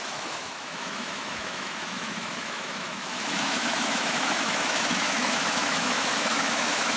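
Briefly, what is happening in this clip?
Small spring-fed waterfall cascading over rock ledges into a pool.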